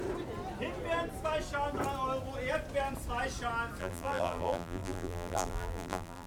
Bergisch Gladbach, Konrad-Adenauer-Platz, Wochenmarkt
17 July 2010, 12:18